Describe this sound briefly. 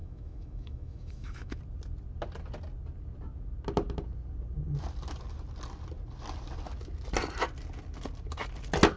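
Trading cards and their packaging being handled: scattered light clicks and taps.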